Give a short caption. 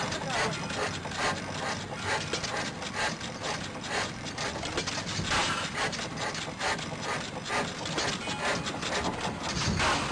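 Antique stationary gas engines running with a fast, irregular clatter.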